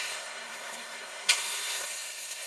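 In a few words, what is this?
spindle sander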